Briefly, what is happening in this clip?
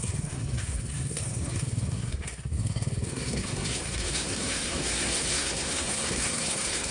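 Small motorcycle engine running steadily while riding a rough dirt track.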